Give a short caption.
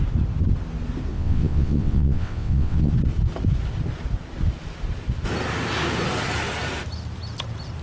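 Irregular low thumps and rumbling against the plastic kayak while it is being washed.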